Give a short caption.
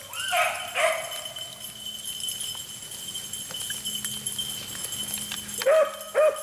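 Hunting beagles baying on a rabbit's scent trail: short, repeated bawls.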